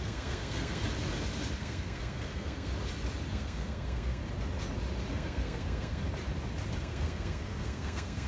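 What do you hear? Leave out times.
Freight train cars rolling past at close range: a steady low rumble of steel wheels on rail with repeated wheel clacks over rail joints.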